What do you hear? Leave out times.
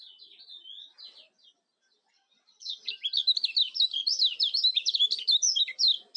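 Caged kecial kuning (Lombok yellow white-eye) singing its fast, tightly packed 'ciak' chatter.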